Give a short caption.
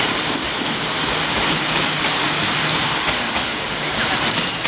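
E26-series Cassiopeia sleeper cars rolling past at low speed, wheels clattering over the rail joints.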